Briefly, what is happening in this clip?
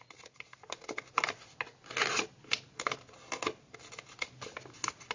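Thin kami origami paper being folded and pressed into creases by hand: irregular crisp crackles and short rustles.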